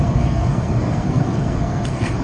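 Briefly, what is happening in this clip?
Steady low rumble of traffic from a nearby interstate highway.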